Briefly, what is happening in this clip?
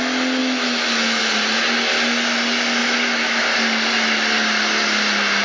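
International 1066 Pro Stock pulling tractor's diesel engine running flat out under load as it drags the sled.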